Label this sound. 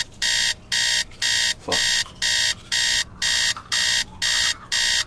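alarm clock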